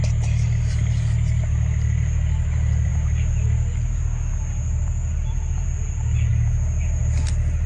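Steady low hum of an engine or motor running without change, with a faint steady high-pitched whine above it.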